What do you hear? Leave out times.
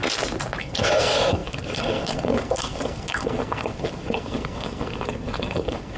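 Close-miked biting and chewing of sauce-coated Korean fried chicken (yangnyeom chicken): irregular crisp crunches of the fried coating between quieter chewing.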